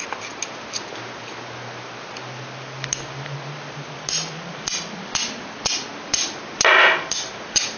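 Handmade carbon-steel firesteel struck against a hand-held stone: short, sharp scraping strikes about two a second, starting about halfway in, throwing plenty of sparks. One strike near three-quarters in is louder and longer than the others; a few faint clicks come near the start.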